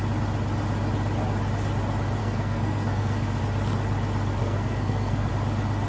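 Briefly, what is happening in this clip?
Zlín 42 light aircraft's piston engine running at a steady pitch.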